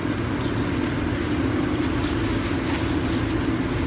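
Steady low hum and rumble of city background noise, with faint chewing sounds.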